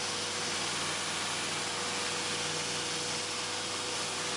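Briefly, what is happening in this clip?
Fireant 2x72 belt grinder running, its very worn abrasive belt grinding a bevel into a piece of 5160 spring-steel flat bar held on a wooden angle jig.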